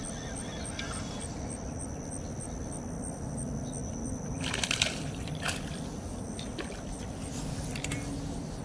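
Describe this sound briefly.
A spinning fishing reel being cranked in several short bursts over a steady low rumble.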